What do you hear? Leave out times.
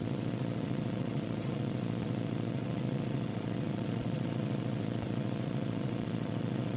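Tanabe HC-277A marine reciprocating main air compressor running steadily under load, charging up pressure.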